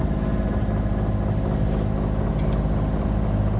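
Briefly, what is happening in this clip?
Sailboat's inboard engine running steadily under way, a low even hum with water and wind noise over it.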